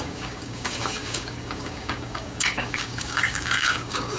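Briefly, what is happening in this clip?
Chewing and crunching of a breaded fried chicken drumstick, with sharp, irregular crackles of the crust as it is bitten and eaten.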